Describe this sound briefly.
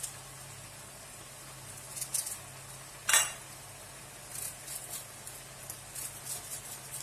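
Cubed lamb liver frying over medium heat in oil and lamb tail fat: a steady sizzle with scattered crackles and spits.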